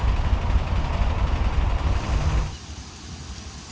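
Low, fluttering rumble of a narrowboat under way, which drops suddenly about two and a half seconds in to a faint, even hiss.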